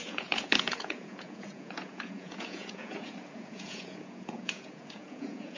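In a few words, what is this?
plastic bag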